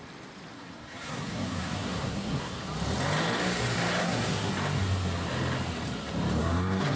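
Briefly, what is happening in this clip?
Off-road buggy's engine revving in surges as it drives through a shallow river, with water churning around its wheels.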